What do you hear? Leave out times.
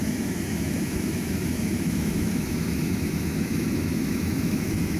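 Electric blower fan keeping an inflatable bouncy castle inflated, running steadily with a constant, low rushing drone.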